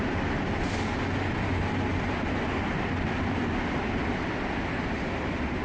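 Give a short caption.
City street traffic: a steady rumble of car engines and tyres.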